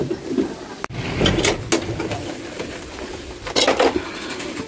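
Metal clicks and clanks of hand tools working on an air conditioner's outdoor unit as its piping is taken apart, with a loud clatter near the end. A bird coos in the background.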